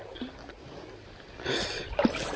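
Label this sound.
rustling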